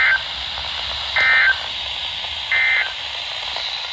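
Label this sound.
weather radio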